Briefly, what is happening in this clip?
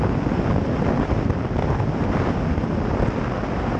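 Steady rush of wind buffeting a GoPro mounted outside a vehicle driving across a dry lakebed, with the vehicle's running noise underneath.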